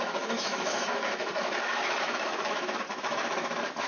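Graphite pencil hatching fast on a stretched canvas: a rapid, even run of scratchy back-and-forth strokes, many to the second, with a brief break near the end.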